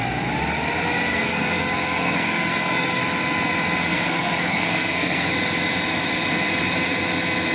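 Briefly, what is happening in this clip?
Tracked stump grinder running hard, its engine and spinning cutter wheel giving a steady whine over a grinding rumble.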